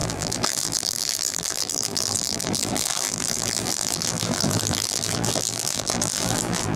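Clear plastic bags crinkling and rustling in an irregular run of crackles as hands open them and pull trading cards out.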